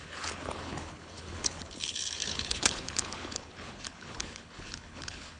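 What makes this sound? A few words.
footsteps in leaves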